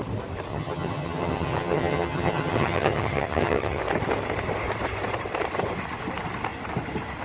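Passenger express train running on the track, heard from inside a coach: a steady rumble with many rattles and knocks, and wind blowing across the microphone.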